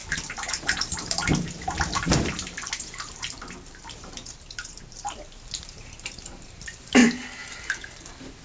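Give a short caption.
Water dripping and splashing in a bathtub around a wet beagle standing in shallow water, with scattered small splashes and clicks.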